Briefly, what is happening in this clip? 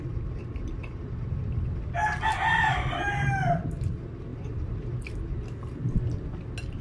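A man chewing and eating spaghetti close to the microphone, with scattered small clicks from the fork.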